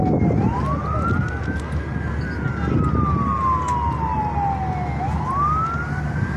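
Emergency-vehicle siren wailing in slow cycles, each a quick rise in pitch followed by a long, slow fall, twice, over a steady low background rumble.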